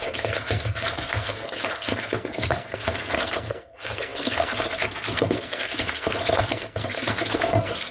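A metal fork stirring fast in a plastic bowl, with rapid clicking and scraping as it beats grated cheese, egg and sour cream into a thick, wet mixture. A short break about four seconds in.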